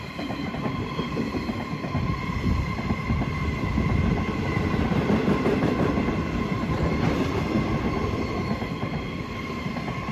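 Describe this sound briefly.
A long train of empty freight flat wagons rolling past: steady rumble and clatter of the wheels over the rails, with a steady high-pitched whine running through it.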